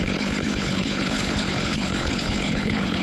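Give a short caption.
Large two-stroke chainsaw cutting through the trunk of a big poplar.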